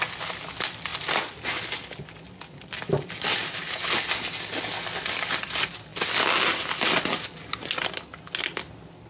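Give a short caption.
Bubble-wrap packaging crinkling and crackling as it is cut with scissors and pulled apart by hand, with many small sharp clicks and a plastic bag rustling.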